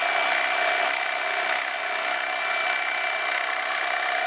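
Electric fillet knife running steadily, its motor whining with an even hum as the blades cut the flounder's flesh away along the bones.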